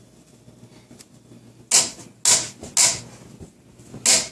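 Four sharp smacks: three about half a second apart, then a fourth after a pause of over a second.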